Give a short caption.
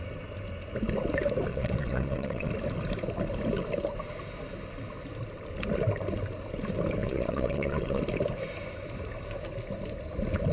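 A scuba diver's regulator breathing underwater, muffled.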